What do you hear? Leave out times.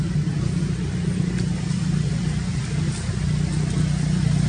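Steady low engine-like hum.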